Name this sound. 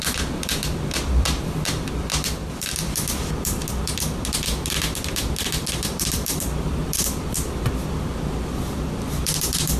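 fingernail tapping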